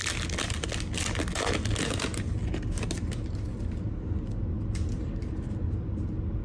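Plastic wrapper of a trading-card pack being torn open and crinkled: a quick run of rips and crinkles for about three seconds, then only faint rustles as the cards are handled.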